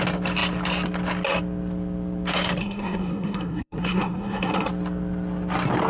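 Sheets of vellum and card being handled and set down on a cutting mat: short bouts of rustling and light clicks and taps, a sharper tap about a second in, over a steady low electrical hum.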